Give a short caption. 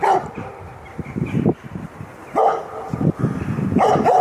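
Stray shepherd-mix dog barking: scattered single barks.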